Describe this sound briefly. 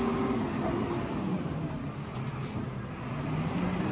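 Mack LR garbage truck engine held at a raised, steady speed while the McNeilus rear-loader packer cycles.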